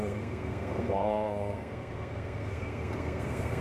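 CLAAS Axion 830 tractor running steadily: a low engine drone heard from inside the cab, with a faint steady high whine over it.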